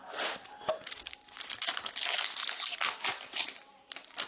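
Foil wrapper of a hockey card pack crinkling and tearing as it is ripped open by hand, in bursts of crackle that are thickest in the middle, with a short lull near the end before a few more sharp crinkles.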